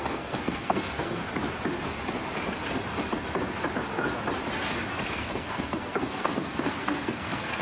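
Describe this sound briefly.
Freight train of open-top coal cars rolling past close by.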